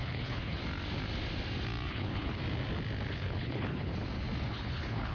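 Dirt bike engines running steadily at road speed, with wind rushing over the camera on the moving bike.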